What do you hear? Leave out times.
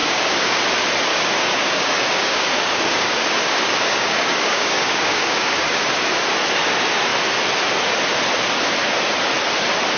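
Steady rushing of fast-flowing creek water: an even, unbroken hiss with no pauses or changes.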